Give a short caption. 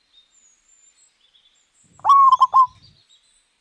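Zebra dove (perkutut) singing.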